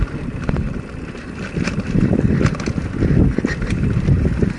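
Wind rushing and buffeting over the microphone of a mountain bike riding downhill on a dirt trail, with scattered clicks and rattles from the bike over the bumps.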